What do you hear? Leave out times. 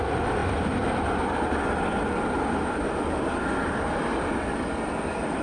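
Airbus A320 airliner on its landing roll just after touchdown.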